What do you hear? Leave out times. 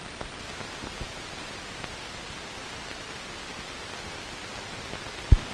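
Steady hiss of an old film soundtrack.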